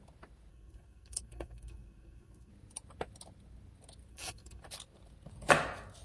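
Small metal clicks and ticks of an Allen key working the chainring bolts on an e-bike's crank, with a louder clatter about five and a half seconds in.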